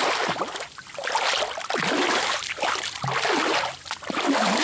footsteps in the water
slush, splash, fluid, rain, wet, river, mud, drip, mush, liquid, flow, sludge, walking, walk, puddle, water, footsteps, dripping